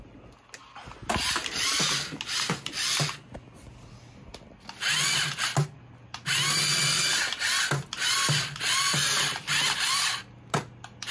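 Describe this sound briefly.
Small electric drive motor and gearbox of a homemade remote-control tractor whining as it drives, stopping and starting several times. The gearbox is geared for pulling power rather than speed, so the model moves slowly.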